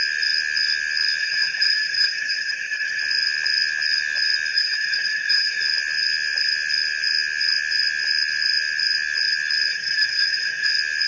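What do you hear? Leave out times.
Steady night chorus of insects: several overlapping high-pitched trilling tones that hold without change, the highest one pulsing rapidly.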